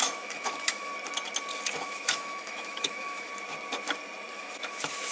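Irregular clicks and taps of small metal and plastic parts being handled with gloved hands at a car's 12-volt battery terminal block, over a steady high whine.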